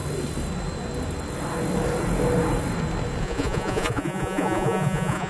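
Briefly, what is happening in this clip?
Outdoor marsh ambience.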